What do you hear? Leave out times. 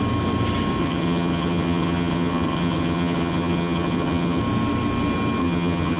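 Steady hum and whine of an electric train's equipment, with constant high tones over a low drone.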